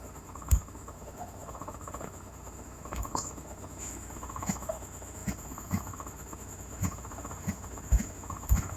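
Background insects chirring: a steady high-pitched pulsing trill with a fainter lower pulse under it, and a few scattered soft taps and knocks.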